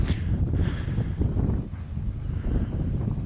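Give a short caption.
Wind gusting on the microphone, a low rumble that swells and fades in waves.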